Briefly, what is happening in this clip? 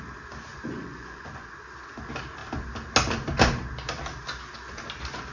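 Scattered sharp plastic clicks and knocks as a washing-machine control board in its plastic housing is handled and its plastic pins and wire connectors are pushed into place.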